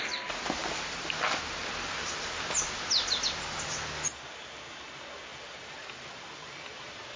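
A single sharp pistol shot right at the start. It is followed by steady outdoor background noise with birds chirping several times about one and a half to three and a half seconds in. The background drops abruptly about four seconds in.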